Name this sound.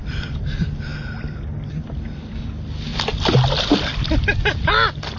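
water splash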